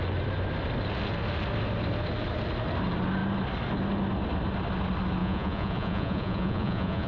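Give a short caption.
360 sprint car's V8 engine heard from the cockpit, running low and steady.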